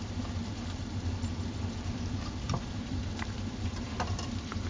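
Onions frying in olive oil in a pan, sizzling steadily. A few light clicks of a knife on a wooden cutting board come in the second half as an avocado is cut. A low steady hum runs underneath.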